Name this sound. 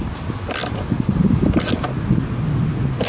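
ratchet wrench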